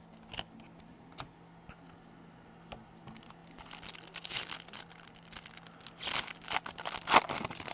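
Baseball trading cards being handled and flipped through by hand: a few light clicks, then from about three seconds in a stretch of dense crinkling and rustling.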